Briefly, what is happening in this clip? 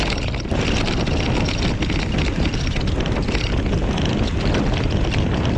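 Wind rushing over the camera microphone while riding a mountain bike fast down a dirt singletrack, with tyre noise and small knocks and rattles from the bike over bumps.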